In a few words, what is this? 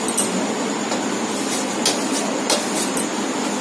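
steel plate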